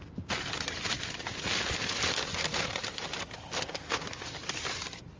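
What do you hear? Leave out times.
A paper receipt and a paper takeout bag being handled and crumpled.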